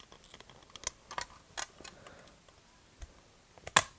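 Scattered light clicks and taps of a plastic loom, its hook and rubber bands being handled as bands are moved onto the pegs. The loudest click comes about four seconds in.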